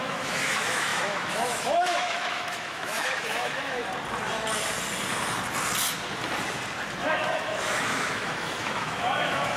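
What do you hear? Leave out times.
Ice hockey play in a rink: players' indistinct shouts and calls over a steady echoing din, with scattered sharp clacks and slams of sticks and puck, some against the boards.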